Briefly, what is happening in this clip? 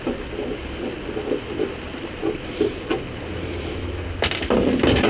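Boxed parts and packaging handled by hand.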